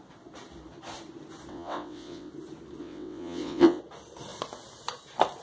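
Metal pot lids and pans being handled on a stove: a run of clinks and knocks, the loudest about three and a half seconds in and another sharp one near the end, over a low steady hum.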